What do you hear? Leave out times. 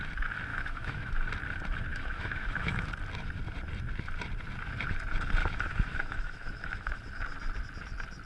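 Mountain bike ridden fast over a dirt and gravel trail: the tyres rumble over rough ground.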